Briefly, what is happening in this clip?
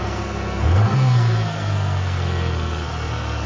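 Fiat Panda 4x4's small carburettor petrol engine running again after being flooded, while its carburettor is being adjusted.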